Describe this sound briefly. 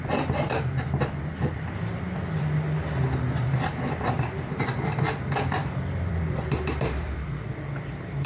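Small clicks and scrapes of a putty knife working wood filler into holes in timber, over a low hum.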